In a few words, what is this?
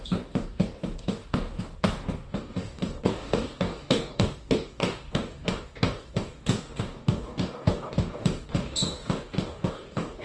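punching bag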